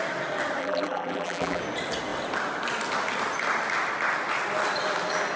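Table tennis ball clicking and bouncing between points, over a steady background hiss.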